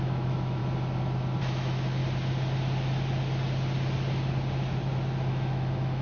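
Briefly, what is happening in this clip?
Diesel engine running steadily.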